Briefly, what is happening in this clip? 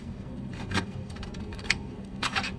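Tin snips cutting into the steel lid of a tin can: irregular sharp metallic snips and clicks, sometimes several in quick succession.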